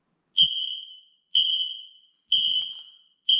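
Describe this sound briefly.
A bank of X-Sense wireless interlinked smoke alarms sounding their test beeps together, set off from one test button to check that the interlink works.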